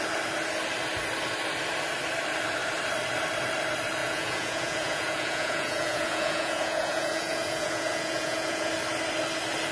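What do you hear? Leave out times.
Handheld hot-air dryer blowing on wet watercolour paper to dry the paint.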